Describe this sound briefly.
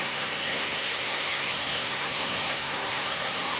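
Jigsaw mounted upside down under a jigsaw table, running steadily at speed as its blade saws through a chipboard panel fed along the fence.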